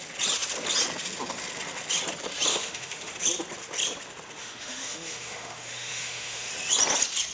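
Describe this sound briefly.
R/C monster truck driving hard on a dirt track: its motor whine rises and falls with the throttle, with tires scrabbling on the dirt and knocks as it hits the wooden ramps.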